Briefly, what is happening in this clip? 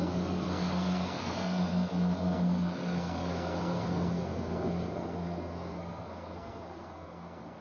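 Irish Rail 22000 Class InterCity diesel railcar approaching and passing along the platform, its underfloor diesel engines giving a low steady hum with a high whine over wheel and rail noise.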